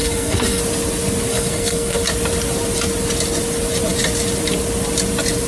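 Deep-fryer oil sizzling under fried chuck steak in a wire basket, with scattered sharp ticks and light clinks as a fork picks the pieces out. A steady hum runs underneath.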